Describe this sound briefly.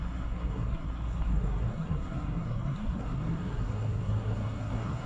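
Dodge Caliber SRT4's turbocharged four-cylinder engine, heard from inside the cabin, revving up through the gears several times. The pitch rises on each pull and drops back at each shift.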